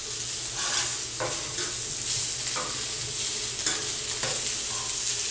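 Boiled potatoes and vegetables sizzling in butter on a flat-top griddle, with a steady hiss. A metal spatula and fork scrape and tap on the griddle plate every half second to a second as the pieces are turned.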